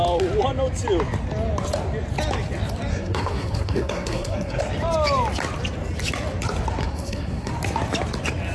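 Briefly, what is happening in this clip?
Pickleball paddles striking a hard plastic ball: sharp pops at irregular intervals through the rallies, a few clustered close together, over a steady low rumble and voices.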